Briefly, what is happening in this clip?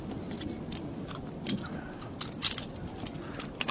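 Scattered light metallic clicks and rattles of pliers working a hook free from a rockfish's mouth, irregular.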